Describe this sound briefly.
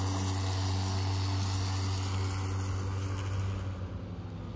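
DeWalt 20V brushless self-propelled lawn mower running and cutting grass: a steady motor-and-blade hum over the rush of cut grass. The pitch and loudness shift as the load changes.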